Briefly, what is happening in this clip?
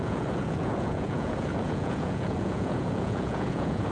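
Steady road and engine noise of a moving vehicle driving at an even speed, with no changes.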